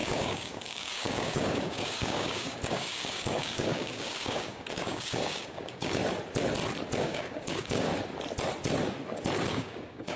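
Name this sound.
fireworks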